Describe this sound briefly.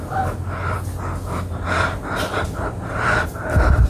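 Heavy, quick breathing close to the microphone in short rhythmic puffs. Under it runs the low steady purr of a Russian Blue cat being petted.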